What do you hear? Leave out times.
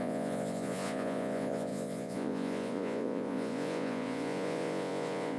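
Supercharged Yamaha RX1 snowmobile engine, a four-cylinder four-stroke, running without a muffler in a Triumph Spitfire as the car is driven.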